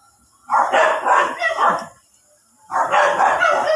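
A dog barking in two runs of quick barks, the first starting under a second in and the second about three seconds in.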